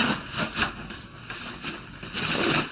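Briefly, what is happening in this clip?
Cardboard shipping box being opened by hand: tape, cardboard and packing material rustling and tearing.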